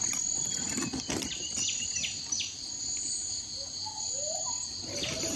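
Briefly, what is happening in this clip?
A steady high-pitched insect chorus from the forest, with birds giving scattered short chirps and whistles over it and a few brief rustles.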